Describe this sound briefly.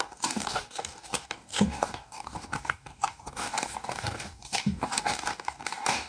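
Small cardboard blind box being handled and torn open by hand: its sealed flap rips and the paper insert rustles. Short clicks and scrapes come first.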